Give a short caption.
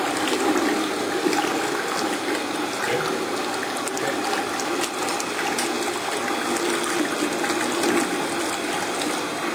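Quadro Ytron Jet Mixer running in a tank of water: a steady churning, rushing water sound from the rotor-stator head as granulated sugar is poured in to dissolve.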